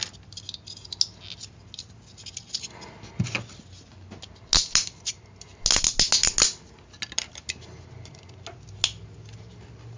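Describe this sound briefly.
Flush cutters snipping and snapping 3D-printed plastic support material off a small printed figure. The sound comes in irregular clusters of sharp clicks and crackling plastic breaks.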